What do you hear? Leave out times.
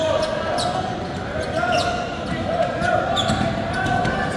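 A basketball game in a gym: the ball is dribbled on the court with repeated sharp bounces, under indistinct shouting from players and spectators, all echoing in the large hall.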